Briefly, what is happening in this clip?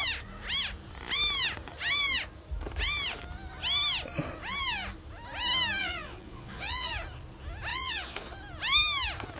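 Newborn kittens meowing.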